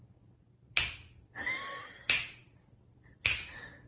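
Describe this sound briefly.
A person snapping their fingers.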